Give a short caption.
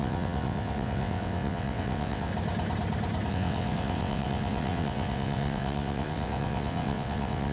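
A boat's engine running steadily at an even pace.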